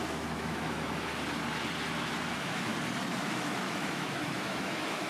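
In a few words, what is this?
stream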